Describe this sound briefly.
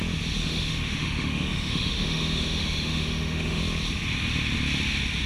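Beta 500 single-cylinder four-stroke dirt bike running through an FMF 4.1 muffler while being ridden, the exhaust note climbing and dropping several times as the rider works the throttle and gears.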